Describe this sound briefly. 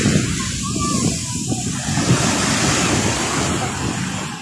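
Small sea waves breaking and washing up a fine-pebble shore.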